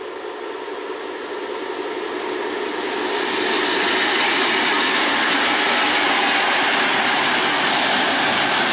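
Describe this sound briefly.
A coupled set of 2TE116 twin-section diesel locomotives, with 16-cylinder 5D49 diesel engines, passing without a train behind them.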